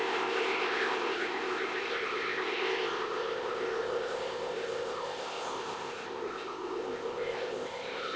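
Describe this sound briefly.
A field of 600cc micro sprint car engines racing together, a dense high-revving drone that keeps wavering up and down in pitch as the cars lap the dirt oval.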